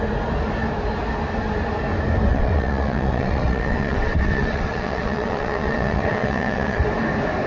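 Container wagons of a freight train rolling past at speed: a steady rumble of wheels on rail with a steady high tone over it. Two sharp knocks, about four seconds in and near the end.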